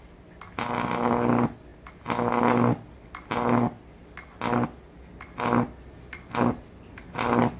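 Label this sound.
electric arc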